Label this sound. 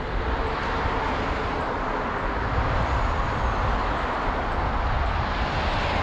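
wind noise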